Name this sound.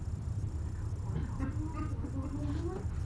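room tone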